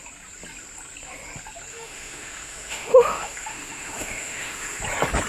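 Shallow stream trickling over rocks, growing louder toward the end, with a steady high-pitched whine behind it. A short, sharp sound stands out about two and a half seconds in.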